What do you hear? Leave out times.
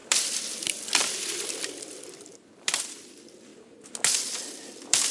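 A mini parang from the Anika workshop chopping through woody shrub stems.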